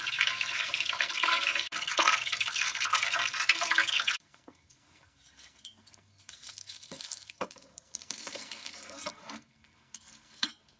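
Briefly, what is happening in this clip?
Fish deep-frying in a wok of hot oil.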